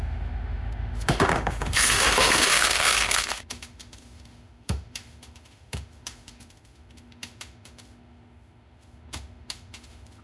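A sheet of writing paper being crumpled into a ball: loud crackling that lasts about two seconds, then a few scattered light taps and knocks as the ball is handled and dropped into a plastic-bag-lined wastebasket.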